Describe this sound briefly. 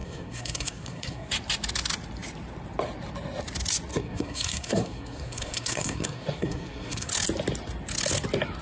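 Kitchen knife cutting raw potatoes into cubes: irregular crisp cuts and scrapes, with a few sharper clicks.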